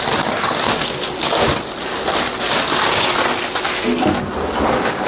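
Packing wrap being torn and pulled off a solar inverter cabinet by hand, a continuous crinkling and rustling.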